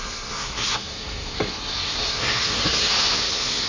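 Rustling handling noise with a sharp click about one and a half seconds in and a softer knock near three seconds; the rustle swells in the second half.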